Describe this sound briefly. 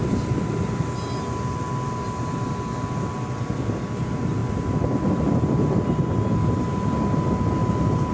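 Steady low rumble of a passenger ferry's engines and machinery heard on board, with a thin steady whine running through it.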